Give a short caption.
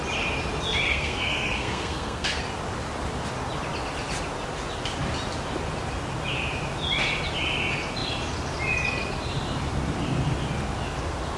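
Small songbird chirping in three short bursts of quick, repeated high notes, over a steady low outdoor background noise.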